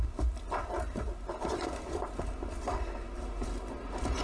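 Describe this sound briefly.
Foam paint roller rolled back and forth through paint on a palette and over a stencil on fabric: irregular scratchy rubbing, with scattered light clicks and knocks as the roller and stencil are handled.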